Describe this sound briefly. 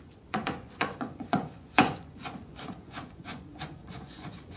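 A screwdriver turning plastic screw-type retainers on a 2019 Honda Pilot's air intake cover.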